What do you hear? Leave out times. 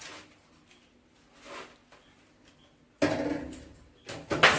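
Objects being handled on a tabletop.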